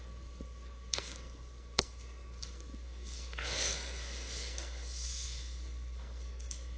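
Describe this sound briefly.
A few sharp clicks.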